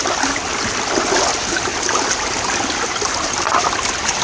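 Shallow river running over rocks, with small splashes and knocks as hands work among the stones in the water.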